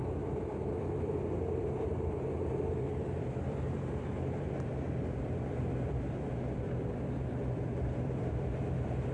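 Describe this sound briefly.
Steady drone of a turboprop airliner's engines and propellers, heard inside the cabin as the plane rolls along the runway after landing.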